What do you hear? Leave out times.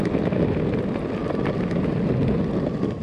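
Steady rumble of an electric longboard riding along a road: wheels rolling on the asphalt with wind buffeting the microphone.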